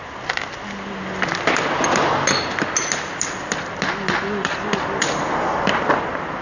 Pavia, Via G da Ferrara, Italy - men at work on the pebbles street pavement
Street pavement downtown in Pavia are made of river pebbles. Three workers here are building the pavement: one selects the best rounded stones fron a pile, puts them on a barrow and unloads on the ground, the other two gently dab the pebbles on the soil with small hammers and level them to the ground. The gentle sound created by this rhyhtmic work gives an idea of the patience required